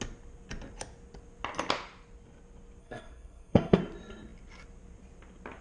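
Irregular metal clicks and clinks as a wrench works the bolts of an aircraft wheel's brake caliper and the loosened caliper parts are handled, with two louder knocks about four seconds in.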